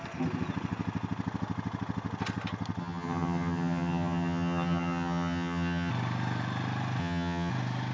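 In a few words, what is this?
vehicle engine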